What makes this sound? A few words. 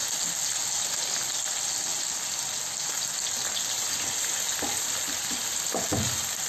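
frying food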